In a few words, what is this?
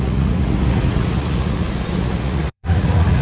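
scooter engine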